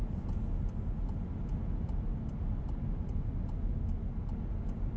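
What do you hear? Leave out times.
A car driving: a steady low rumble of engine and tyre noise on the road.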